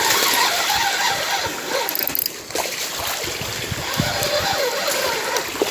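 Wind rumbling and buffeting on the microphone over the wash of river water at the bank.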